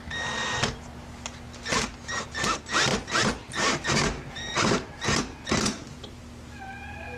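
Mounting screws being driven into a door frame with a screwdriver: a run of sharp squeaks, about two a second, following the turns of the screwdriver. A brief squeaky tone follows near the end.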